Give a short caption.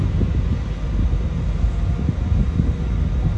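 Sunwin SWB6127EV electric bus on the move: a steady low road and drive rumble, with the electric motor's faint whine gliding up and down in pitch.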